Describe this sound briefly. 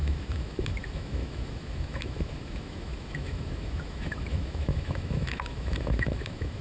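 Kayak paddling heard underwater through a GoPro Hero2's waterproof housing: a muffled low rumble of moving water with scattered sharp clicks and knocks.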